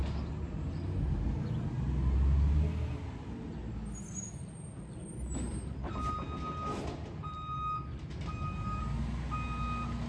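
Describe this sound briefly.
Diesel garbage truck engine running and revving in surges as the truck packs out a load of yard waste.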